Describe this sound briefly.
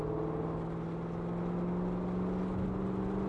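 Shelby GT500's supercharged V8 heard from inside the cabin while driving.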